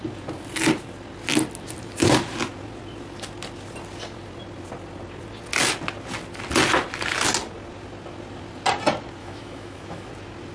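A knife cutting through a whole watermelon: a series of short, irregular crunches and cracks from the rind and flesh, about half a dozen spread out, the loudest one, with a dull knock in it, about two seconds in.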